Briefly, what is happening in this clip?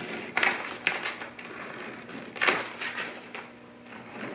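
Blue painter's tape being peeled off a fiberglassed plywood hull while a razor blade cuts the fiberglass cloth along the tape line: a long series of irregular crackling, tearing strokes.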